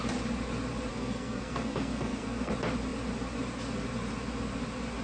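Steady low mechanical hum of a kitchen appliance or fan, with a few faint clicks and knocks of things being handled on the counter.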